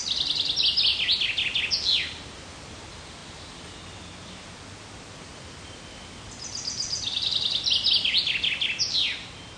Приокский р-н, Нижний Новгород, Нижегородская обл., Россия - sol 1
Nizhegorodskaya oblast', Russia, 4 June 2016